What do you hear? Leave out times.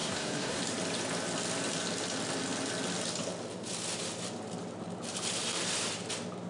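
Water running steadily.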